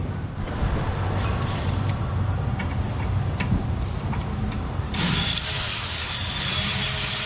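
A couple of metal clinks just after the start as the brake rotor is handled. Then, from about five seconds in, a loud hissing whir from a power tool driving in the rotor's small set screw, over a steady shop hum.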